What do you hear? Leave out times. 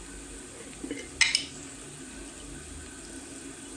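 A few separate clinks and knocks of kitchenware, spice containers and utensils being handled at the stove.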